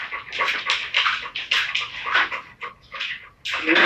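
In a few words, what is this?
dog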